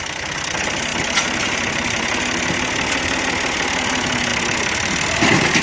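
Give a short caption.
New Holland (Fiat) 480 tractor's three-cylinder diesel engine running steadily, with a scattering of sharp clinks from shovels digging sand and stones around the wheels.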